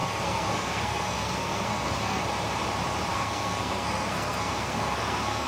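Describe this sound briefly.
Large truck engine idling with a steady low hum.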